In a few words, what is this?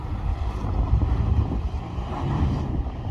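car engine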